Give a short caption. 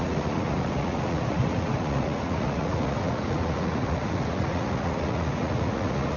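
A rainforest river in flash flood after heavy rain: the high, fast brown water rushes over rocks in one loud, steady, unbroken rush.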